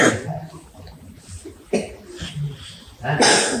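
A person coughing in short bursts: one just after the start, a few small ones in the middle, and a louder one near the end.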